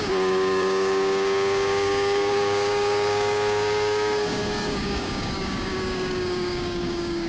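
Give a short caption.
Sport motorcycle engine heard from onboard at full throttle.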